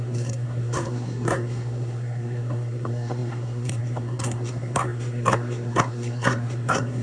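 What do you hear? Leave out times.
Scissors cutting through layered fabric: a few isolated snips.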